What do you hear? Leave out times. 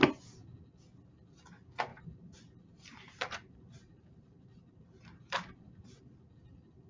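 Small handling noises.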